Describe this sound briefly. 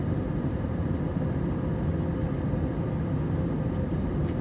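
Jet airliner cabin noise from a window seat beside the wing.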